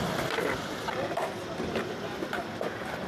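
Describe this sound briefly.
Skateboards rolling on concrete, with sharp clacks of boards popping and landing.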